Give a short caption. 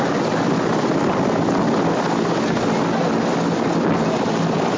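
A loud, steady engine drone with voices under it.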